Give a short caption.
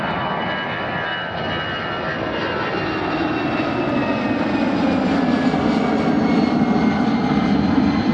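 Airbus A319 jet engines at takeoff power as the airliner climbs away: a loud rushing roar with a high whine that slowly falls in pitch.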